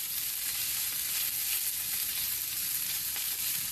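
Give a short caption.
Sliced onions, garlic and herbs sizzling steadily in a little oil in a nonstick frying pan as they are stirred with a silicone spatula, with a few soft knocks of the spatula against the pan.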